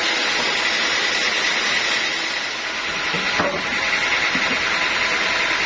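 Band sawmill running steadily, its motor and blade giving a constant machine noise. A single knock sounds about three and a half seconds in.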